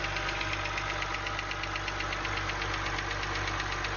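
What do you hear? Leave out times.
BMW N52 3.0-litre straight-six idling, with a fast, steady ticking from the top of the engine: the well-known N52 hydraulic lifter tick, which the owner puts down to oil too thick for the lifters and calls harmless.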